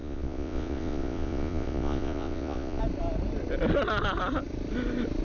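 Motorcycle engines running at a steady cruise, heard from on one of the bikes as it rides alongside another. A voice is heard briefly around three and a half seconds in.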